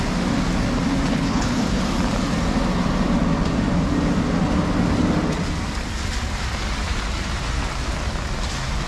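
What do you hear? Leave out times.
Steady heavy rain with city traffic on a wet street.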